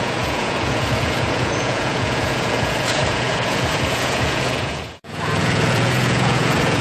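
Steady background noise with a low machine-like hum. The sound cuts out for an instant about four and a half seconds in, then comes back with the hum louder.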